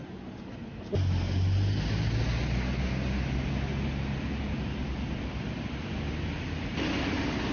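Street traffic on a wet road: a steady hiss of tyres with low engine rumble from passing cars. The level jumps up suddenly twice, about half a second in and near the end.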